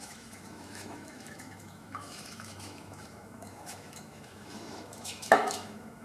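Soaked rice and moong dal being pushed by hand from a steel bowl into a pot of boiled milk, with faint scraping and clicks, then one loud wet plop as a lump drops into the milk about five and a half seconds in.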